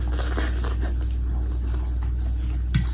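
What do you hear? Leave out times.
Close-up eating sounds: soft chewing and slurping of chowmein noodles.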